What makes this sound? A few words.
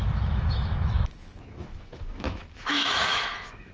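sigh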